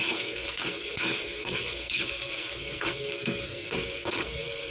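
Sisig tuna with mushrooms and chilies stir-frying in a pan: a steady sizzle, with the irregular clack and scrape of the stirring utensil against the pan.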